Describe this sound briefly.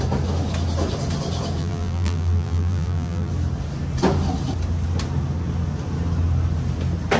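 Ramen shop kitchen at work.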